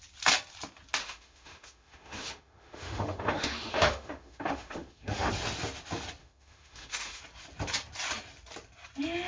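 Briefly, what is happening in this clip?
Tissue paper and a paper gift bag rustling and crinkling as a gift is unwrapped, with scattered knocks as a box is handled.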